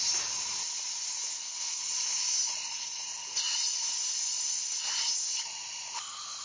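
Dental surgical suction hissing steadily with a high airy rush and a faint steady tone underneath. The hiss drops away for a moment about five and a half seconds in, then comes back.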